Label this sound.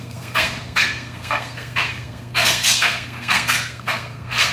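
panting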